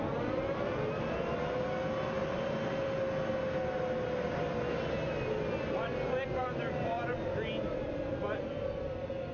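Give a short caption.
The hydraulically driven fans of a Bourgault 7000 series air seeder run with a loud whine and overtones.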